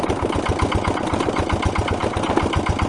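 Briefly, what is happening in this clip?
Lister LR1 single-cylinder diesel stationary engine running steadily at its governed 900 rpm, with an even beat of firing strokes.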